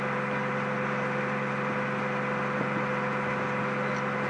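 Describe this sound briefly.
A ferry boat's engine running with a steady drone.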